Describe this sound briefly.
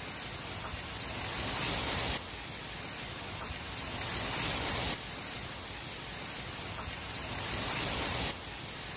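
Heavy rain mixed with hail falling on a backyard, a steady hiss of rain and hailstones.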